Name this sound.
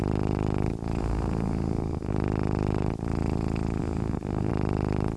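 cat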